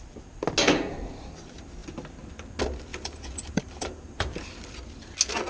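Scattered clicks and knocks of hand tools and meter leads being handled against the metal cabinet and wiring of an air-conditioner condenser. There is one loud knock about half a second in and a quick cluster of clicks near the end.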